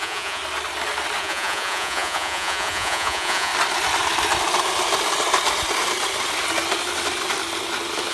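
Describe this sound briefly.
Electric scooter rolling along an asphalt street.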